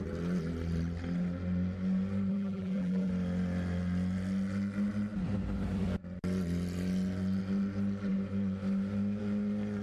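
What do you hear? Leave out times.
Suzuki GSX-R750's inline-four running through an Akrapovič Megaphone exhaust as the bike is ridden, the revs rising and falling.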